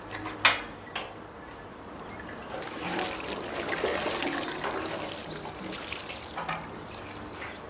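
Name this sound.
car horn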